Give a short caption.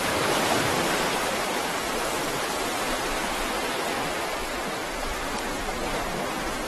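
Ocean surf.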